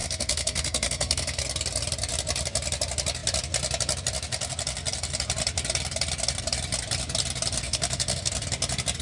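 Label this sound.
race car engine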